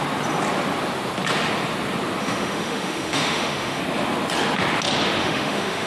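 A few short, sharp slaps and thuds from a football being caught and sneakers on a hardwood gym floor, scattered over a steady room hiss.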